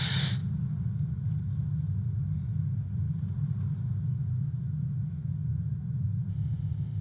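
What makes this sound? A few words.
breathing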